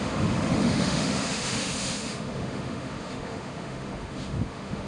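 Outdoor seafront ambience: a steady low rumble with a rush of hiss that swells and cuts off a little over two seconds in.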